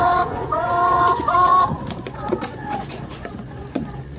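Chicken calling: three drawn-out, steady-pitched squawks in quick succession over the first two seconds, followed by a few faint knocks and scuffs.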